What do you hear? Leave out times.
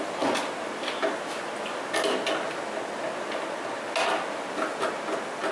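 Irregular small metallic clicks and taps of a Torx screwdriver backing small screws out of a TiVo Series 2's metal case.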